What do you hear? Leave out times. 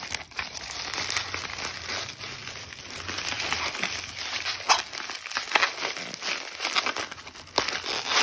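A white plastic postal mailer and the clear plastic wrapping inside it being crumpled, pulled apart and torn by hand.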